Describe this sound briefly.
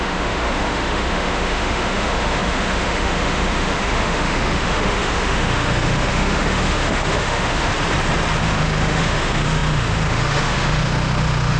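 An off-road 4x4's engine running under a steady rushing, splashing-like noise.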